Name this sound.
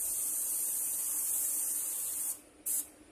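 airbrush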